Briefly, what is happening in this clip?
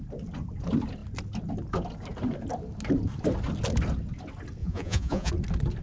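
Irregular knocks, taps and rattles from handling fishing gear and a just-landed bream in a small boat, over a low steady background.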